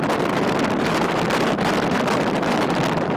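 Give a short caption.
Steady rush of road and wind noise from a car driving along city streets, heard from the car.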